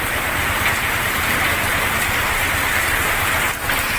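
Steady rain falling on umbrellas and a wet street.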